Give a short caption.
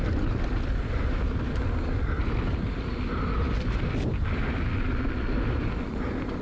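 Mountain bike descending a rough dirt trail: a steady rush of wind on the microphone and tyre noise, with a few sharp knocks from the bike over rough ground.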